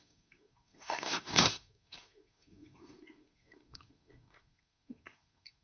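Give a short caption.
Blue disposable gloves being pulled off the hands.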